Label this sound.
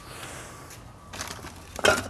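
plastic bag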